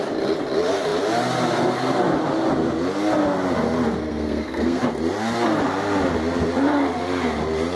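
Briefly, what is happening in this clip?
Chainsaw running hard as it cuts through an upholstered couch, its pitch repeatedly dropping under load and rising again as the chain frees up.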